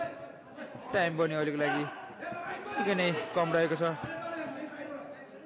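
Speech: a man's low voice commentating on the match in short phrases with pauses.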